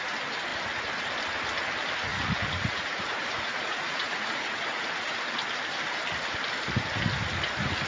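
Heavy tropical rain pouring down in a steady hiss, with low gusts of strong wind buffeting the microphone about two seconds in and again from about six and a half seconds in.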